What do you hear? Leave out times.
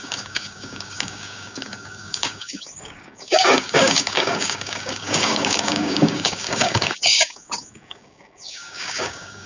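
Dry scratching and rustling of hand tools working on a small icon panel, in irregular short strokes.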